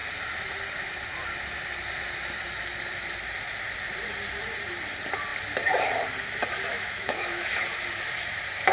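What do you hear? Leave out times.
Raw prawns frying and sizzling in a steel kadai.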